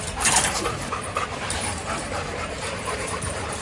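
A dog panting.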